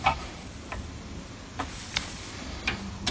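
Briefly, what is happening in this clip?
A steady, high-pitched 10,000 Hz sine tone from a loudspeaker driven by a signal generator. Several faint clicks come from the oscilloscope's rotary knobs as they are turned.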